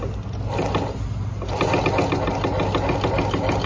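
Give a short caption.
Consew 1118-4 industrial blind hem stitch machine sewing a hem: a steady motor hum under a rapid, even ticking of the stitching mechanism.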